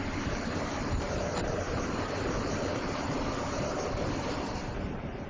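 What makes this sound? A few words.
bus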